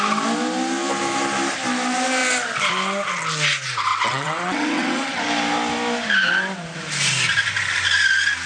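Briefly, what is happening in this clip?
An AE86 Trueno's naturally aspirated 20-valve 4A-GE four-cylinder revving hard and dropping back, over and over, as the car drifts, with tyres squealing on the damp road.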